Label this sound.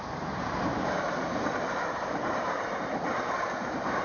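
train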